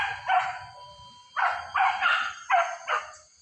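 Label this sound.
dog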